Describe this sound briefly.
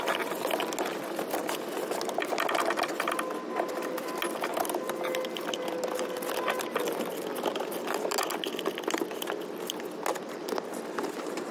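Metal hand tools and engine parts clinking, tapping and rattling in irregular clusters of sharp clicks as pipes and components are refitted on a car engine.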